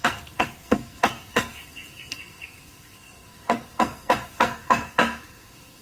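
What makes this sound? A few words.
wood chopping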